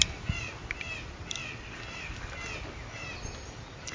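Birds chirping in the background, short calls repeated throughout. A couple of light clicks right at the start as a pair of eyeglasses is handled and put on.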